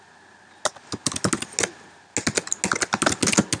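Typing on a computer keyboard: a few scattered keystrokes about a second in, then a short pause and a quicker run of keystrokes in the second half.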